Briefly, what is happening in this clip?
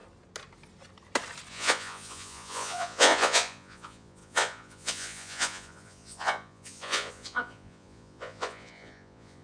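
Hands handling small toys, boxes and plastic packets on a hard floor: irregular taps, clicks and crinkling plastic as items are picked up and set down.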